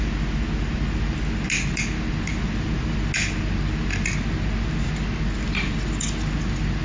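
Circlip pliers clicking against the tiny circlip on a GPU blower fan's shaft as the tips try to catch it: faint, sharp clicks at irregular intervals, about ten in all, over near silence.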